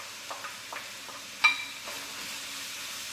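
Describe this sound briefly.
Food sizzling in a hot pan while frozen vegetables are added from a bowl, with a utensil knocking and clinking against the bowl about a dozen times.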